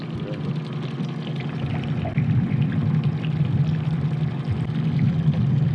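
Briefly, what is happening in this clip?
Boat's outboard motor running steadily at trolling speed.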